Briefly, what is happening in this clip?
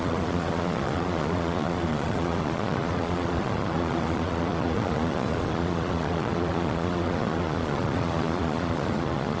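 Industrial mining-site ambience: heavy machinery running in a steady, unbroken wash of noise with a low hum underneath and no distinct impacts.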